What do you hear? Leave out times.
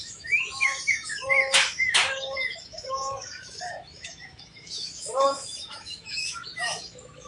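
Many caged birds chirping and calling at once.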